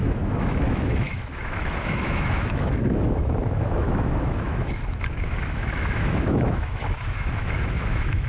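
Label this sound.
wind noise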